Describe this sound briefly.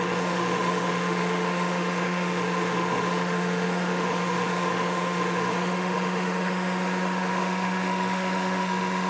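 Outboard motor running steadily at speed while towing a water-skier, its pitch unchanging throughout, over the hiss of the boat's wake.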